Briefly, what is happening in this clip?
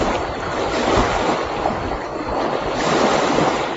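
Small waves washing steadily onto a sandy beach, with wind rumbling on the microphone.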